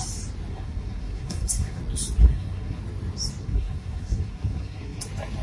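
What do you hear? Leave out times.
Low in-cabin rumble of a Suzuki Swift hatchback driving on a rough mountain road.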